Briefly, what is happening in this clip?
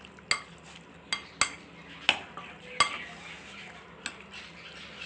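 A spoon stirring chunks of raw chicken through a wet marinade in a glass bowl, with irregular sharp clinks as the spoon knocks against the glass.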